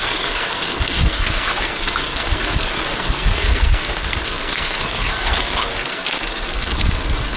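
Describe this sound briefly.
Steady running-water noise, like a small stream trickling.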